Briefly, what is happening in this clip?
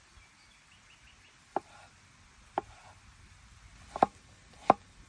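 Chef's knife cutting through tomatoes and striking a wooden cutting board.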